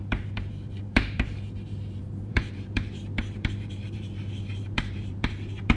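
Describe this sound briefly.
Chalk writing on a chalkboard.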